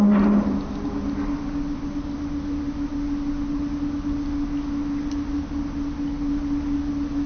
Soundscapes > Urban
AMBTown Road by the water with few cars, distant ferry late in the evening, Karlskrona, Sweden
Recorded 15:27 09/11/25 It’s a dark November evening on the quiet side of Bryggarberget. You can hear the water lapping and individual leaves moving. In the beginning the ferry arrives across the water, letting off cars. Cars pass by on the road from time to time, and one bike. A heron flies past at #5:59. Zoom H5 recorder, track length cut otherwise unedited.